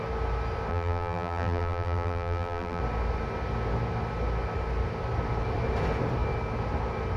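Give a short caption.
Seibu 10000 series electric train running, heard from on board: a steady rumble of wheels on rail under a motor whine whose tones slowly rise in pitch.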